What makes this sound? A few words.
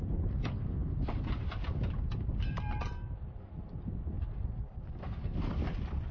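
concrete formwork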